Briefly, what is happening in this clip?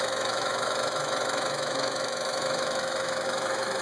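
35mm film projector running with film threaded through it: a steady mechanical running noise with a constant hum.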